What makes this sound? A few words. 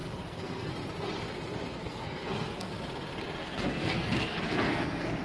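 voices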